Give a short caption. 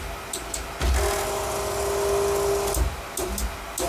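A few faint clicks from the KY-040 rotary encoder knob as Home All is selected.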